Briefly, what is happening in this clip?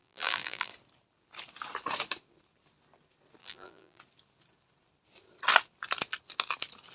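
Footsteps crunching and rustling through dry, fallen banana leaves, in irregular bursts with short quiet gaps between.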